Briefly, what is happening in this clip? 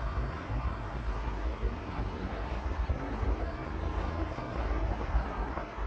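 Steady road traffic on a busy multi-lane highway: a continuous wash of cars and vans passing, with a deep rumble underneath.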